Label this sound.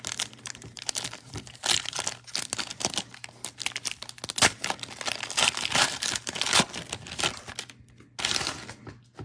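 card pack wrapper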